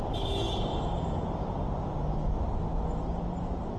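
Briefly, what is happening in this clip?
Steady city road-traffic rumble from the freeway and the street.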